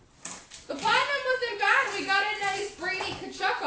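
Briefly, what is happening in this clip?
Trading card packs and cards being handled.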